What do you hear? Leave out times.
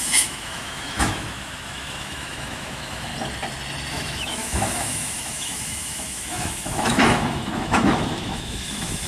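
Scania R580 truck's V8 engine running hard, with short sharp air-brake hisses.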